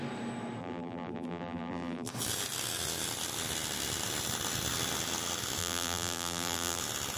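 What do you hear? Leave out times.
Robotic MIG welding arc on steel truss sections: a loud, steady hissing arc noise.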